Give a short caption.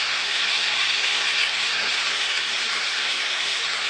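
Chicken pieces frying in a hot cast-iron skillet: a steady sizzle.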